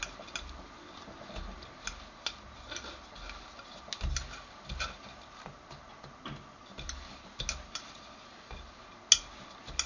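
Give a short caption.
Rolling pin worked back and forth over bread dough on a countertop: soft low thuds with the strokes and scattered light clicks and taps.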